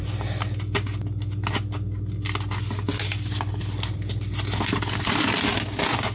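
Paper instruction sheet rustling and crinkling as it is handled, with scattered small rustles and then a denser, louder flurry about four and a half seconds in. A low steady hum runs underneath.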